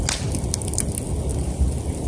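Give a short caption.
Wood campfire burning with a steady low rumble and scattered crackles and pops.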